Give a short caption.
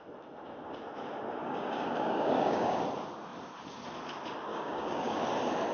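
Road traffic.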